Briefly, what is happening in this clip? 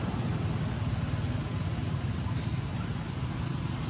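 Steady low rumble with a hiss of outdoor background noise.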